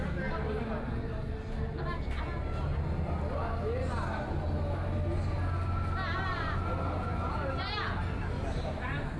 前金區博孝里, Kaoshiung City - In the restaurant
In the restaurant, Traffic Sound